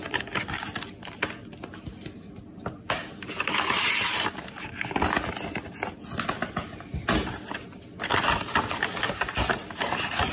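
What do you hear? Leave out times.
Trading cards in plastic sleeves and toploaders being handled and shuffled.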